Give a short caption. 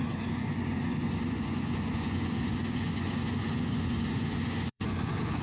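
New Holland combine harvester running steadily as it cuts wheat: diesel engine and threshing machinery humming, getting a little louder as it comes closer.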